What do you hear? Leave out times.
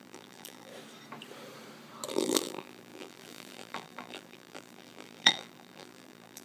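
A metal spoon clinks and scrapes irregularly against a ceramic cereal bowl as cereal is scooped and eaten.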